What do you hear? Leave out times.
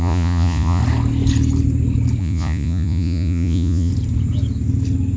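Steady low hum, with faint splashing and trickling of river water as a cast net is handled and gathered in the water.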